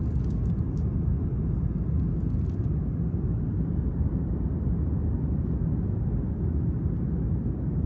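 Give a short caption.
Steady cabin noise of an Airbus A321neo in flight: a constant low rumble of engines and airflow heard from inside the economy cabin, with a few faint ticks.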